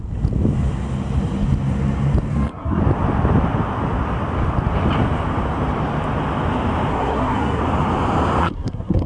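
Strong wind buffeting the microphone in uneven gusts. From about two and a half seconds in, a fuller, steady rushing noise joins it, then cuts off sharply near the end.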